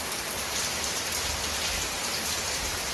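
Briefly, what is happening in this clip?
Steady rain falling on a clay-tiled roof and garden leaves, a constant hiss sprinkled with the ticks of individual drops.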